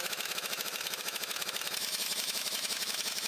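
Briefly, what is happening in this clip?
Large pneumatic impact wrench running in reverse on a stuck road-wheel hub nut: a loud, rapid, continuous hammering of impacts that does not let up.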